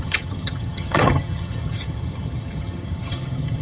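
Handling noise at a flower-arranging work table: a light click, then a sharp knock about a second in, over a steady low hum.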